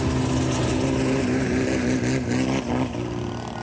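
Longtail racing boat's engine revving, its pitch wavering up and down, then settling to a steadier, slightly lower note about three seconds in.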